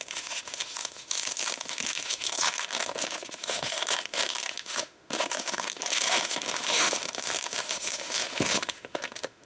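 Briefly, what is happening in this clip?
Foil trading-card pack wrapper crinkling and tearing as it is ripped open by hand.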